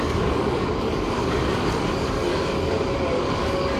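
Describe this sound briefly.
Inside a New York City 7 train subway car running on elevated track: a steady rumble and rattle of the wheels on the rails, with faint squealing tones from the wheels.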